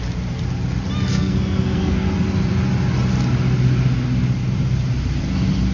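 A motor vehicle's engine running steadily, a low even hum with no rise or fall in pitch, with a few faint clicks over it.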